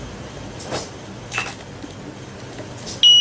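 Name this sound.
buzzer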